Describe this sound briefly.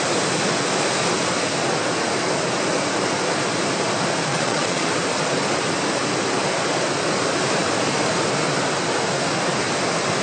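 Steady rushing roar of fast tidal rapids, whitewater pouring over large standing waves at peak flow of a big tidal exchange.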